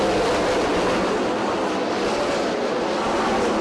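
Several 410 winged sprint cars racing in a pack, their methanol-burning V8 engines running at high revs, loud and steady with overlapping pitches that waver up and down as the cars work through the turn.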